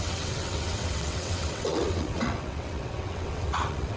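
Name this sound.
cooking pot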